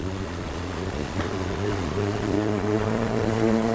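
Honda Hornet motorcycle engine running steadily at low speed, its pitch rising slightly in the second half as the bike gently speeds up.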